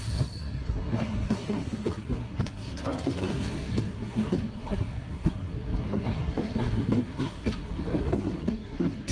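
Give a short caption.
Passenger coaches of an express train rolling past at close range: steel wheels clattering over the rail joints above a heavy, steady rumble.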